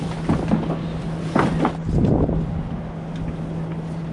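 A small outboard motor on an inflatable dinghy runs steadily at one pitch while towing on an anchor line. A few knocks and rustles of rope being handled at a deck winch come between about half a second and two and a half seconds in.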